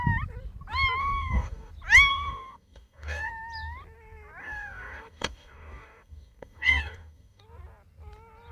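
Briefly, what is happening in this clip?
Newborn puppies squealing.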